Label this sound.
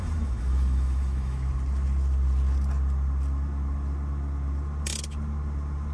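car engine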